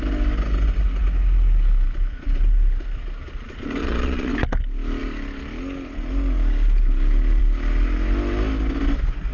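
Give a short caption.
Dirt bike engine revving up and down as it is ridden over a rough trail, with wind and vibration rumbling on the microphone.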